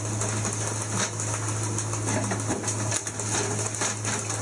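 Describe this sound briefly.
Fishing boat's engine running steadily under way, a constant low hum with a fast mechanical rattle and hiss over it.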